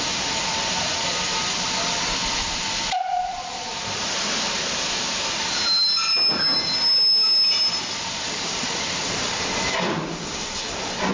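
BR Standard Class 2MT 2-6-0 steam locomotive standing with a steady hiss of steam, sounding a brief high whistle about six seconds in. Near the end it moves off with slow exhaust chuffs about a second apart.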